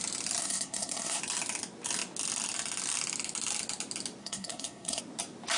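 Plastic clicking and ratcheting of a Ben 10 Omnitrix toy watch being handled and turned in a child's hands: a rapid run of small clicks, with a few sharper single clicks near the end.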